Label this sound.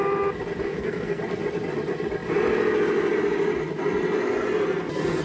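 engine sound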